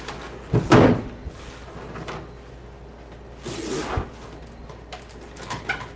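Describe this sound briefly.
Cardboard shipping box being handled and opened: irregular sharp knocks and thumps, some several in quick succession.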